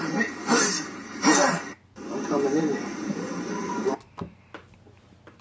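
Indistinct voices, with two louder bursts about one and nearly one and a half seconds in, stopping about three and a half seconds in; a few faint clicks follow.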